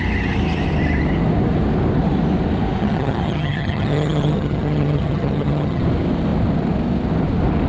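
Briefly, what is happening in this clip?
Kart's Honda GX200 single-cylinder four-stroke engine running hard at race pace.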